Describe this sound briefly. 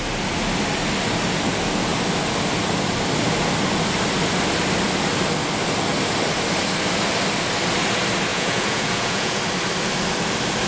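Steady road and engine noise of a moving car heard from inside the cab.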